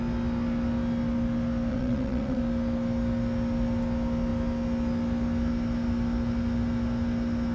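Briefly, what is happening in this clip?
2013 Trane XB13 4-ton heat pump outdoor unit running steadily: a constant compressor hum with a strong, even tone over a low rumble.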